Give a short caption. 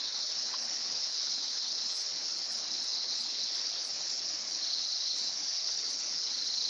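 A chorus of insects shrilling steadily at a high pitch, unbroken and without change in level.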